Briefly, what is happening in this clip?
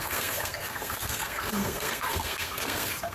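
Eggs being cracked and beaten in a bowl: many irregular taps and clinks, with water splashing.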